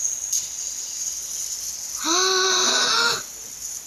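A child's voice making one drawn-out, breathy wordless sound about a second long, starting a little over two seconds in. A faint click comes about half a second in.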